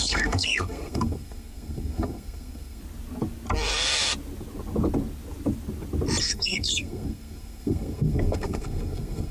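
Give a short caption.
Barn owls inside a wooden nest box, shuffling and scraping in the straw and knocking against the box walls. There are a few short raspy hissing calls.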